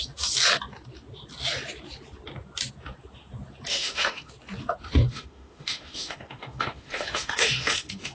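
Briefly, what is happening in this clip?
Hands handling a small closed cardboard product box: irregular scrapes and rustles of fingers and cardboard.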